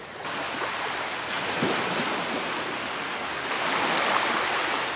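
Small ocean waves breaking and washing up onto a sandy beach, one wash swelling loudest about four seconds in.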